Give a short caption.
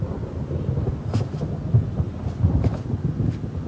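A steady low rumble with a few faint clicks over it.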